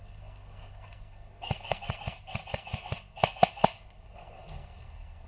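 Airsoft guns firing: about a dozen sharp shots in an uneven run lasting about two seconds, starting about one and a half seconds in, the last three the loudest.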